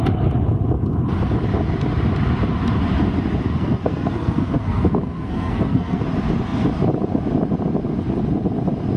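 Boeing 737-800's CFM56-7B26 turbofan engines at takeoff thrust as the jet accelerates down the runway: a steady, heavy rumble, with wind buffeting the microphone.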